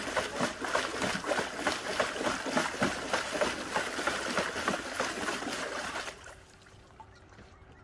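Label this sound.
dog splashing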